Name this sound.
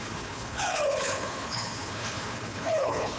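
monkey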